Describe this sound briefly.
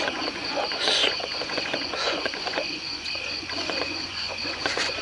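Night insects such as crickets chirring steadily.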